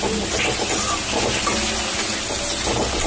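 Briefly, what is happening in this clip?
Onions, tomatoes and spices sizzling in oil in a kadhai while a metal spatula stirs and scrapes them, with scattered clinks and knocks of the spatula against the pan.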